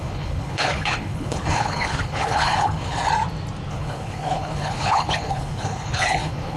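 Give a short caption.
A metal spoon stirring water in a large stainless steel stockpot, dissolving bouillon paste.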